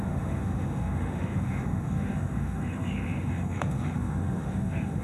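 A single sharp click about three and a half seconds in as a golf club strikes the ball on a short shot around the green, over a steady low rumble.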